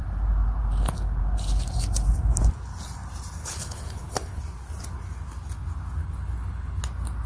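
Low rumble on the microphone that stops abruptly about two and a half seconds in, with scattered sharp clicks and ticks throughout.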